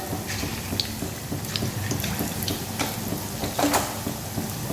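Chicken pakora batter deep-frying in hot oil in a wok: a steady sizzle full of small crackling pops, with one louder pop near the end.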